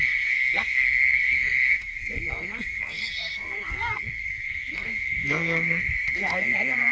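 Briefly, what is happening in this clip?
Night chorus of frogs and insects in a wet rice field: a steady high-pitched drone.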